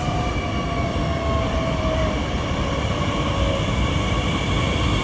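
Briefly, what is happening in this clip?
Electric commuter train approaching the station, its low rumble slowly growing louder, with thin steady whining tones above it.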